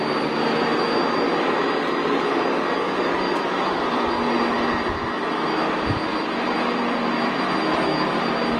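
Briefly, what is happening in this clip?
Sanitaire SC679J commercial upright vacuum cleaner with a Vibra-Groomer II brush roll, running steadily as it is pushed over carpet, its motor giving a constant whine.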